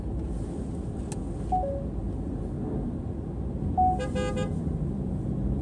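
A car horn sounds one short honk, lasting about half a second, about three and a half seconds in, over the steady low hum of stopped traffic heard from inside a car.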